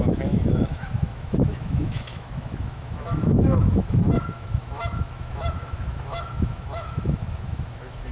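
Geese honking: a run of repeated honks, roughly one every half second, through the second half. Low rumbling bursts come at the start and again about halfway.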